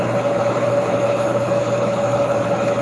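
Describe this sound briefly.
Milling machine running with a steady hum.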